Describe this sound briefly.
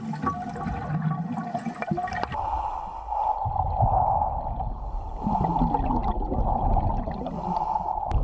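Scuba diver breathing underwater through a regulator. Exhaled bubbles gurgle and rumble in several long bursts.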